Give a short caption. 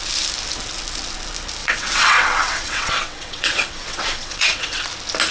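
Sweet pumpkin hotteok (filled Korean pancakes) frying in oil on a flat griddle, sizzling steadily. Scattered sharp clicks and scrapes come from the metal press and tongs on the griddle.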